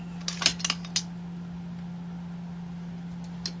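A few short, sharp clicks and taps from craft tools and artificial floral stems being handled on a work table, clustered in the first second and a half with one more near the end, over a steady low hum.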